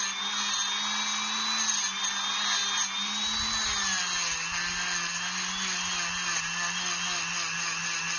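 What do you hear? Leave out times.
Dremel rotary tool running steadily, its small wheel polishing a die-cast metal model car body: a motor whine with a hiss of the wheel on the metal.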